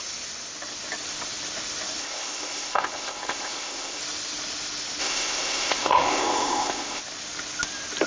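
Pork, komatsuna and wood ear mushrooms sizzling in a frying pan during a stir-fry, a steady hiss. Sharp clinks of utensils against the pan cut through it, the loudest about six seconds in with a brief ring.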